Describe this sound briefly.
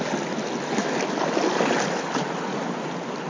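Small sea waves washing and lapping in the shallows, with wind buffeting the microphone.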